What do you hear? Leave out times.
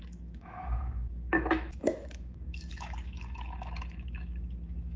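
Glass jars being handled on a stone counter: clinks and knocks of glass, milk poured into the jars, chia seeds pattering in from a measuring spoon.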